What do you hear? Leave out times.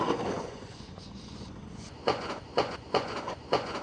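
Motorcycle engine running steadily.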